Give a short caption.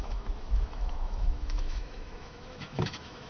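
Honey bees buzzing steadily around an open hive, with wind rumbling on the microphone.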